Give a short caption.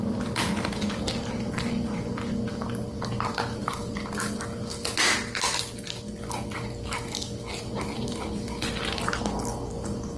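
Welsh corgi chewing and gnawing a lamb-neck treat.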